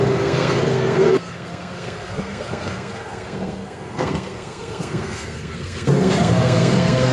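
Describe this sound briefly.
Off-road 4x4 engines revving hard under load, their pitch rising and falling as the trucks power across and up sand dunes.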